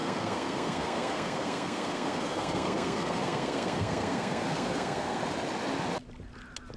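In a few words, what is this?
river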